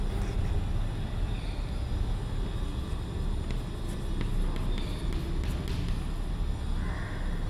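Chalk tapping and scratching on a blackboard as words are written, with a cluster of sharp taps between about three and a half and five and a half seconds in, over a steady low background hum.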